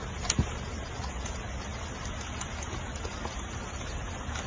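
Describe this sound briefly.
Rain falling on a wooden porch deck.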